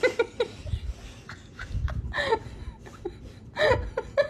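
Short bursts of laughter, three times: near the start, midway, and near the end.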